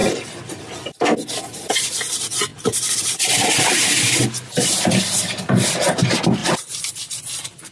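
Cloth wiping and scrubbing over old varnished wood, in short strokes with small knocks, and a longer, steadier scrub in the middle.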